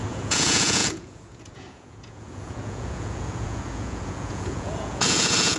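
Pneumatic impact wrench hammering on a car wheel's lug nuts in two short rattling bursts, one about half a second in and one near the end, with a quieter steady running sound in between.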